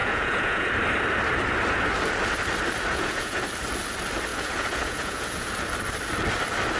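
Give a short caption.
Steady rushing roar of air past a skydiver's camera in freefall, stepping up and down in level a few times.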